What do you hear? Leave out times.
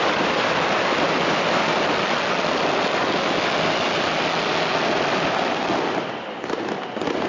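Dense, unbroken crackling of many fireworks and firecrackers going off at once, a barrage of countless small pops and bangs.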